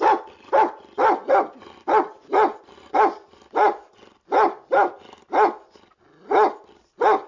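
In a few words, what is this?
dog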